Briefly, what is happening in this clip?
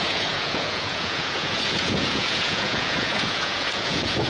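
Loud, steady rushing of tornado-force wind over the microphone.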